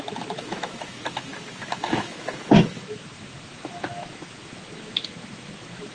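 Light clicks and taps of plastic model-kit sprues being handled, with one sharper knock about two and a half seconds in.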